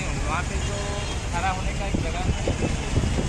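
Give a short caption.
Outdoor city street ambience.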